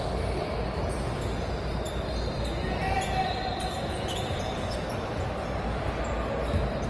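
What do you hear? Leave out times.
Basketballs bouncing on a hardwood gym floor amid a steady din of indistinct voices, echoing through a large gymnasium hall with several games going at once.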